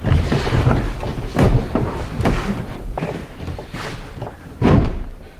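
Marine-plywood transom board knocking and scraping against the aluminum boat hull as it is lowered into place, with two sharp thumps about one and a half seconds in and four and a half seconds in, the second the louder.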